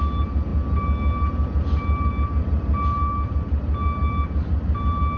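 Flatbed tow truck's back-up alarm beeping about once a second while the truck reverses, over the low rumble of its running engine.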